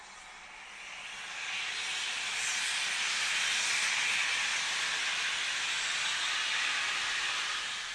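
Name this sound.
steam locomotive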